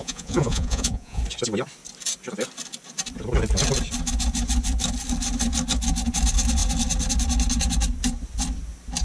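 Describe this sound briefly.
Metal parts and hand tools handled while a mudguard stay is bolted onto a Solex 3300 moped frame: scattered clicks and knocks.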